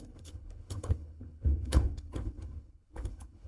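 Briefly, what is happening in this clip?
Plastic fuel pump module being lifted out of the fuel tank, with irregular plastic clicks, knocks and rubbing.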